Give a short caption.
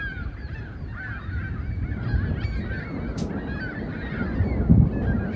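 A dense chorus of short, repeated animal calls runs throughout.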